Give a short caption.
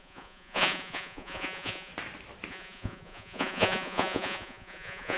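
Clear plastic wrap being cut with a knife and pulled off a cardboard parcel: irregular crackling and rustling with several sharp snaps.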